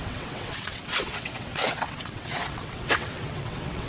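Footsteps crunching on dry ground, about five steps in a loose walking rhythm, over a low rumble of wind on the microphone.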